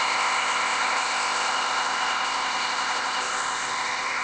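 Flexible-shaft rotary tool running at high speed with a drill bit, drilling out holes in a plastic meter case: a steady high-pitched motor whine. About three and a half seconds in, the pitch briefly sags and climbs back as the bit loads up.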